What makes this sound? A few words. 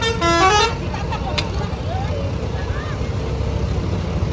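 bus horn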